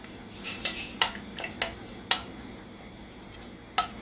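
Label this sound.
clicks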